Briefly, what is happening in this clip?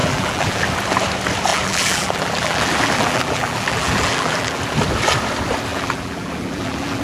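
Wind buffeting the microphone over harbour water lapping, with a few splashes from kayak paddles.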